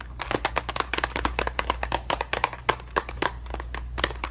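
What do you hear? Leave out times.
A clear plastic package of craft jewels being squeezed and turned in the fingers: the plastic crinkles while the loose gems inside click against each other, in an irregular, fast run of crackles and small clicks.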